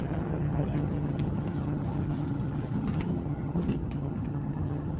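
Interior running noise of a Class 395 'Javelin' electric multiple unit at speed: a steady rumble of wheels on rail with a constant hum from the train's equipment and scattered light clicks.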